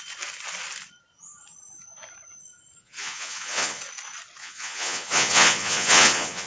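Rustling and handling noises with two sharp knocks a little after halfway, the second one the loudest.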